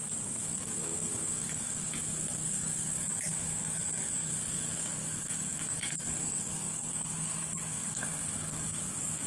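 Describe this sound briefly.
Small homemade vertical copper-boiler steam engines running together.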